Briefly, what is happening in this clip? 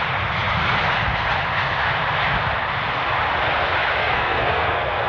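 Jet aircraft engines, a loud steady rush of noise over a low rumble.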